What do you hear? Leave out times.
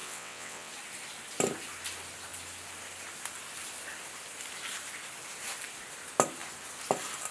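Wood fire crackling and hissing under maize cobs roasting on a metal grate. A few sharp knocks stand out.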